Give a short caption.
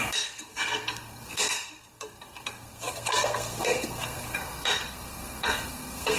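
Scattered sharp metal clinks and taps from bolts, tools and the valve cover being handled as the overhead-valve cover comes off a mower's Powermore engine, about eight irregular clicks.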